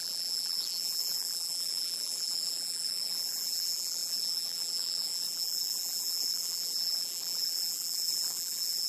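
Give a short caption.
Dense chorus of rainforest insects, a steady high-pitched buzzing and trilling that carries on without a break, with a few faint high whistled calls over it.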